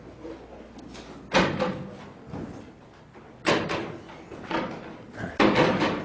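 Loud knocks and bangs about every two seconds, each with a short echo in the room, over faint murmuring, as people pack up and leave after a lecture.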